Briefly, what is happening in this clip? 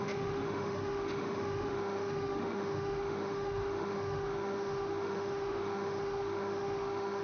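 Steady blower-motor hum of a pet grooming dryer running, with a constant whine.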